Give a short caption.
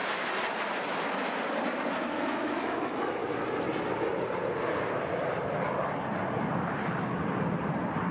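Jet engines of the Snowbirds' CT-114 Tutor aircraft passing over in formation.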